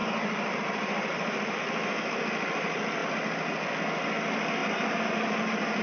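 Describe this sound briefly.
Mahindra Arjun tractor's diesel engine running steadily as it hauls a string of rail wagons along the track on rail wheels.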